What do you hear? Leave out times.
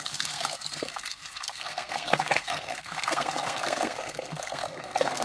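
Tap water running into a sink of soapy water while a hand swishes and rubs a clear plastic phone case in the suds.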